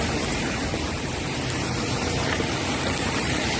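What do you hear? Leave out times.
Steady rain falling on a wet street and stall covers, with faint voices of passers-by in the background.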